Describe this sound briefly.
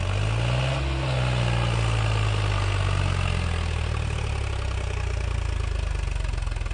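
Sonalika tractor's diesel engine labouring under load as it pulls a loaded trolley up through soft sand.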